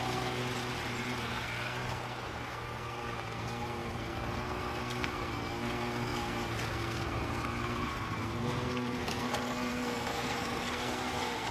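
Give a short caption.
Two-stroke Polaris SKS snowmobile engine running at low revs, the sled being ridden slowly.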